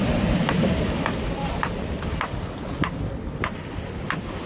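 Hammer tapping on rock at a steady pace: about eight sharp clinks, roughly one every half second or so, as a fossil hunter chips stone out of fallen cliff debris.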